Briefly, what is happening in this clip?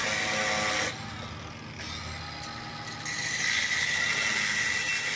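Angle grinder grinding on a steel frame.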